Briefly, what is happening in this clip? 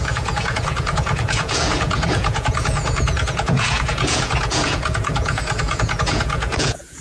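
Hamster running in a wooden exercise wheel.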